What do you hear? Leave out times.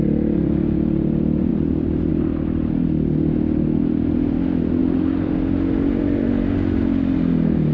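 Dirt bike engine working up a rocky trail, the revs rising and falling under load.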